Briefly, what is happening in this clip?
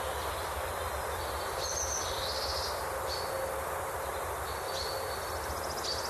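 Great spotted woodpecker giving short, sharp, high calls, about six of them at irregular intervals, over a steady background hiss.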